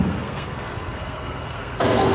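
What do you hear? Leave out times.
Steady factory machinery noise with a faint whine and frequent sharp metallic clanks and knocks.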